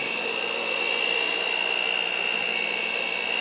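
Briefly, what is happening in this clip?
Electric hand mixer running steadily with a high motor whine, its beaters working through thick brownie batter in a stainless steel bowl as flour is added. Its pitch shifts slightly a couple of times.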